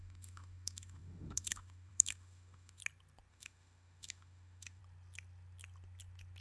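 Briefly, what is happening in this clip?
Close-miked ASMR mouth sounds: many quick clicks and smacks of lips and tongue, over a steady low hum.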